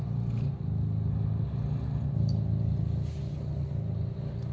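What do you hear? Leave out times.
Ginger domestic cat purring steadily as it is stroked: a continuous low, rapidly pulsing rumble.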